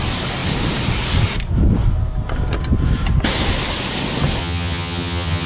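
Airless paint sprayer spraying roof coating with a steady hiss. The spray stops for almost two seconds about a second in, then resumes, with a low bump during the pause.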